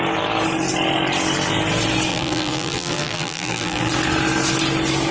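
A motor or engine running with a steady, unchanging hum.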